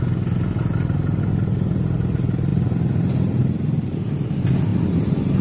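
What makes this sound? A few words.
dump truck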